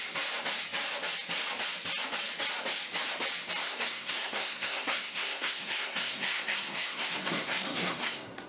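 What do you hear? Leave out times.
Long hand sanding block with sandpaper rasping back and forth over cured Total Fair epoxy fairing compound on a wooden boat's bow, in quick, even strokes.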